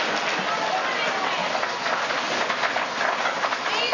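Loose material tipped out of boxes into a tall enclosure, a steady rattling rush with voices in the background.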